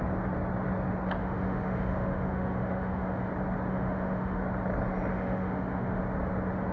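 Steady background hum with a constant hiss underneath, and two faint clicks near the start, about a second and a half apart.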